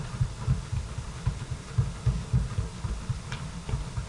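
Soft, irregular low thuds of hands pressing and patting yeast dough flat on a wooden tabletop.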